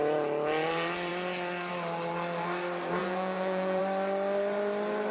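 Race car engine running hard at high, fairly steady revs as the car pulls away up a hill road, with a short noisy burst about half a second in.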